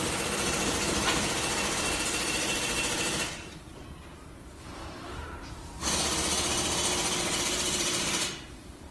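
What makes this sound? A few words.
power tool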